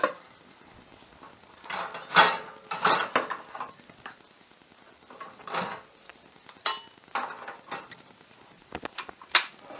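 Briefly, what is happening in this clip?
Kitchen utensils and cookware clinking and clattering as they are handled at a stainless steel sink and wire dish rack.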